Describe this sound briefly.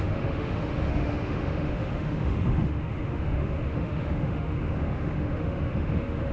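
Hamburg U-Bahn DT4 metro train running at steady speed, heard from inside the passenger car: a continuous rumble of wheels on rail with a steady, unchanging hum from the drive.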